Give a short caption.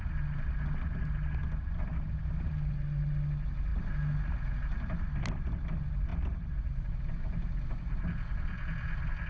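A car's engine and tyre noise, driving steadily on a wet road, with a low hum throughout.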